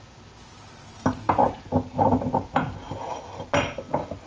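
Steel transfer case clutch hub clinking and knocking against the shaft splines and clutch drum as it is worked down into place by hand: a run of sharp metallic clicks and clanks starting about a second in.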